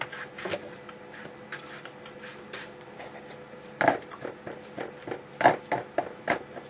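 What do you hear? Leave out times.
Broad flat brush stroking and dabbing watercolour onto wet paper: a string of short scratchy swishes.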